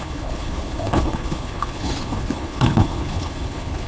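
Bolt of a PGM Hecate II .50 calibre sniper rifle being worked by hand: a light click about a second in, then two sharp metallic clacks in quick succession about three seconds in.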